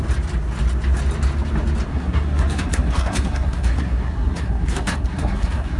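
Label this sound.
truck engine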